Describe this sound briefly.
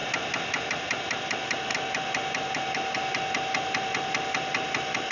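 An IBM PS/2 Model 30's 3.5-inch 720K floppy drive running a diagnostic seek test.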